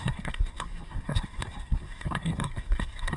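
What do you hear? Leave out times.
A mountain bike rattling and clattering over rough, dry dirt singletrack at race speed, picked up by a camera strapped to the rider. There is a dense, irregular run of knocks and clicks over a steady low rumble.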